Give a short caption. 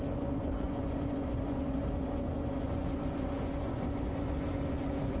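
Honda Accord 2.4-litre four-cylinder engine idling with no electrical load, with a steady, even hum running through it. The alternator is failing and not charging: the battery sits at about 12.4 volts at idle.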